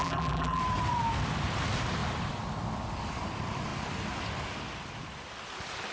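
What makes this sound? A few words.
surf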